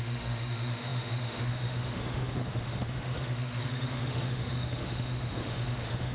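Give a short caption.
Parrot AR.Drone quadcopter's four motors and propellers running steadily in flight, picked up close by a camera mounted beneath the drone: a loud low hum under a high whine that wavers slightly in pitch.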